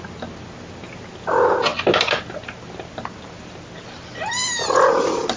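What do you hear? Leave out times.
Cats meowing: several separate meows.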